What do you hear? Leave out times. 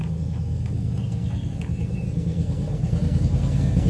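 An engine running close by.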